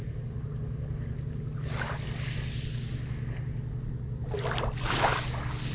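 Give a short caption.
A steady low motor drone.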